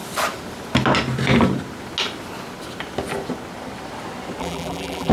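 DeWalt one-handed trigger bar clamp being picked up and fitted around pine boards: a few quiet knocks and clicks of plastic and metal on wood, the sharpest about two seconds in.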